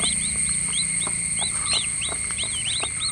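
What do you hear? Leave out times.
Newly hatched chicks peeping.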